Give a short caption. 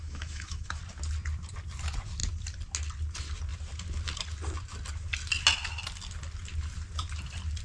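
People eating fruit and nuts: irregular small crunches, chewing and clicks of peeling and cutting oranges on plates.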